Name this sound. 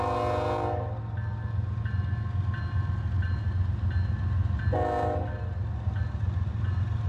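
train horn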